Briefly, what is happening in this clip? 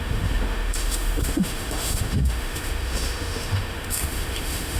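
Close-miked chewing of a soft-bread turkey and mayo sandwich.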